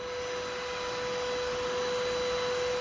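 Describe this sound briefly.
Table-mounted wood router running at high speed with a steady high whine, its bearing-guided bit trimming a thin wooden strip. The cutting noise swells and eases again and again as the strip is pushed along the bit.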